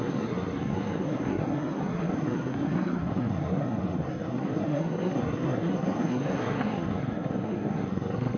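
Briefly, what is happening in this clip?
Steady traffic noise heard from a moving motorbike in dense scooter traffic, with a continuous low engine hum.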